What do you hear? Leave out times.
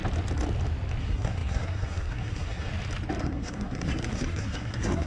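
Mountain bike rolling along a dirt singletrack: continuous crunch and crackle of the tyres on the trail surface with small rattles from the bike, over a steady low rumble.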